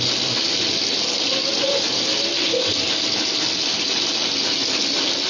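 Half a cabbage being grated on a handheld perforated stainless steel grater: a rough, repeated rasping scrape. Underneath is a steady hiss, fitting beef patties frying in oil on a griddle.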